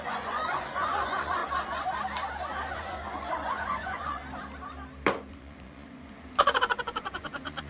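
Snickering laughter, then a single sharp knock, then a quick, fading run of giggles about six seconds in.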